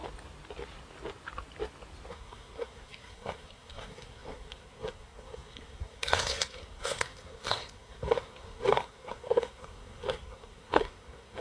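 Close-miked eating: soft chewing, then a loud crisp bite into raw bitter gourd about halfway through, followed by a run of sharp crunches as it is chewed.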